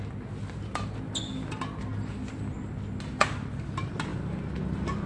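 A badminton rally: sharp cracks of rackets hitting the shuttlecock about once a second, the loudest about three and a half seconds in, over a steady low hum. A brief high squeak about one and a half seconds in.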